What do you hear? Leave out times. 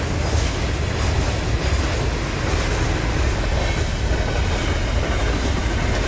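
Union Pacific freight train passing.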